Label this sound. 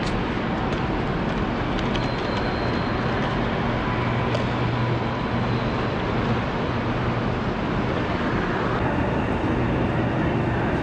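train door beeper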